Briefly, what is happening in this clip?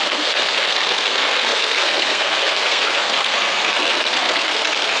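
Steady rush of running water, with no distinct events.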